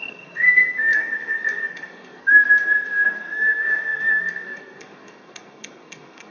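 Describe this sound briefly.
A person whistling a slow tune, long held notes stepping and sliding up and down.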